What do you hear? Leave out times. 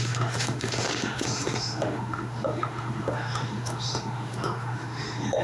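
Ventisol ceiling fan running at speed 3 in reverse (exhaust, upward) mode: a faint steady low motor hum with scattered irregular light clicks.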